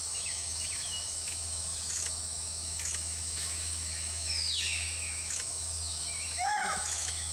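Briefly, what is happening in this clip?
Forest ambience: a steady high-pitched insect drone over a low hum.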